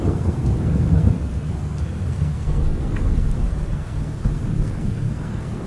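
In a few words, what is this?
thunderstorm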